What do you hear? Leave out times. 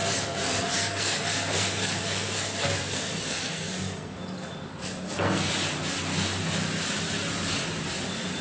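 Cloth duster wiping chalk off a chalkboard, with repeated rough back-and-forth rubbing strokes.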